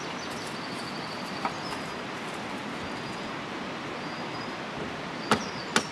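Small birds chirping over a steady background hiss. A light knock comes about one and a half seconds in, then two sharp knocks about half a second apart near the end as the yurt's wooden door frame is fitted against the lattice wall.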